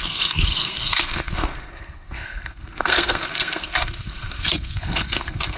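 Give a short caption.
Ice axe and crampons striking steep ice as a climber moves up.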